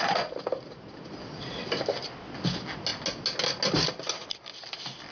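Small metal clicks and taps as the ECU's metal case and its screws are handled and fitted back together. Near the end a small cordless screwdriver starts whirring.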